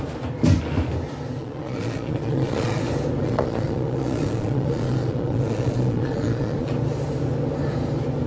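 A cutting board set down on the kitchen counter with a couple of knocks, the loudest just under half a second in, then a knife faintly scraping butter across a slice of bread on the board over a steady low hum.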